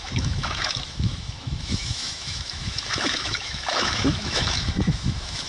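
Water sloshing and splashing as a dog wades in a shallow creek at the bank, among irregular low bumps and rustle of the camera being handled.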